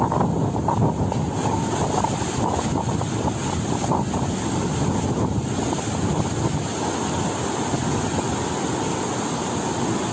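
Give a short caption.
Muddy floodwater rushing through a swollen stream, making a loud, steady noise of churning whitewater.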